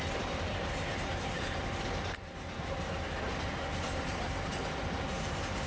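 Diesel switcher locomotive running: a steady low engine rumble with a steady hum above it. The sound dips suddenly for a moment a little over one and a half seconds in, then carries on.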